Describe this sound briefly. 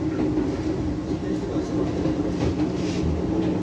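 Running noise of a Fujikyu Railway electric train heard from inside the car: a steady rumble of wheels on rail, with short high wheel squeals.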